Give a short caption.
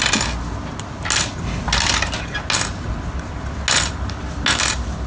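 Plastic Strandbeest kit parts being twisted off their sprue strips one by one: about a dozen sharp, irregular clicks and snaps, some with a short clatter of small pieces.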